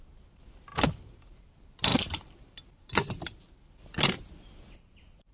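Four short, loud rustles and crackles of sticks and dry leaves in forest leaf litter, spread over a few seconds.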